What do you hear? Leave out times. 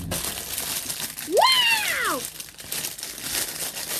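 Clear plastic bag around a plush toy crinkling as it is handled.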